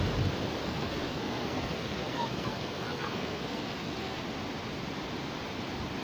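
Sea surf: small waves breaking and washing in a steady rushing hiss, with a few faint high chirps about midway through.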